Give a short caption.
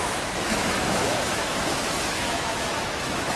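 Swimmers splashing through the water at racing pace in an indoor pool: a steady wash of water noise, with faint voices behind it.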